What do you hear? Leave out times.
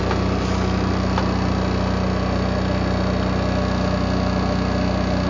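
Onan 2500 LP propane generator running steadily, heard from inside the truck camper: an even, low engine hum that is pretty quiet, with little rattle, shortly after a cold start.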